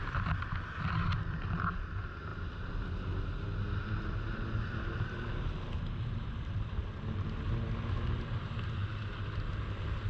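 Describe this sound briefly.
Snowmobile engine running steadily while riding, heard from on board the sled.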